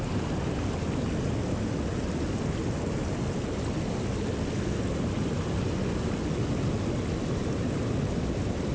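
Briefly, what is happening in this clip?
Shallow stream rushing and splashing over rocks, a loud, steady noise of running water.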